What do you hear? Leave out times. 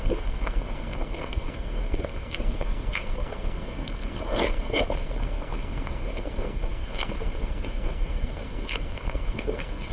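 Close-miked eating sounds of a person chewing and biting into peeled boiled eggs in chili sauce, wet mouth noises with irregular sharp clicks.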